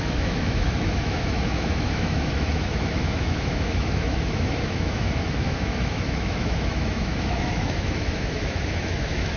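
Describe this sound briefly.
Flowing river water over a steady low rumble.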